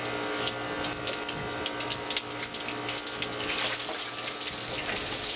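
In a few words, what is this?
water draining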